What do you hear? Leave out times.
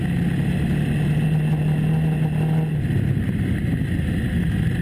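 KTM 950 Adventure S's V-twin engine running under way, close to the microphone, pulling steadily for most of the time.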